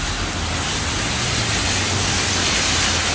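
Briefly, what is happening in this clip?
Steady rain with passing road traffic.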